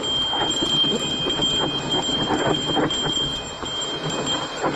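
Mountain bike rolling fast downhill on a loose dirt trail: tyres crunching over dirt and small rocks, with many irregular rattles and clicks from the bike over bumps. A steady thin high-pitched tone runs under it.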